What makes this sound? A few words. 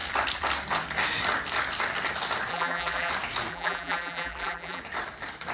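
applause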